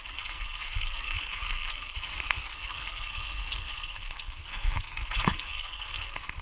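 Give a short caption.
Giant Reign full-suspension mountain bike descending a dry, rocky dirt trail: tyres running over dirt and stones and the bike rattling and clattering over bumps, with a steady low rumble of wind on the microphone.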